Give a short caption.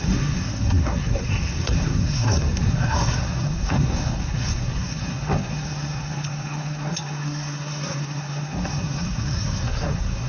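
Steady low hum of a fishing boat's motor. About half a dozen sharp knocks and clicks are scattered through it as a landing net and fishing rods are handled against the boat.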